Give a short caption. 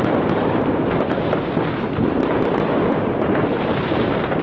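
Many fireworks and firecrackers going off at once in a dense, unbroken crackle and banging.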